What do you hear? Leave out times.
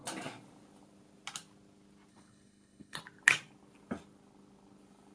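Scattered clicks and knocks of hands handling a vintage gyro unit's circular connector.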